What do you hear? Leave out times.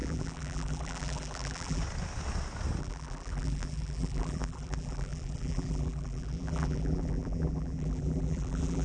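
Heavy wind buffeting the microphone of a camera carried downhill by a skier.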